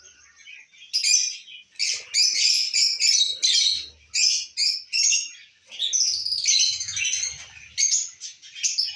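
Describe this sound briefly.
Lovebirds chirping.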